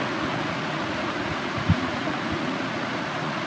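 Steady low hiss of background room and microphone noise, with one faint low thump about one and a half seconds in.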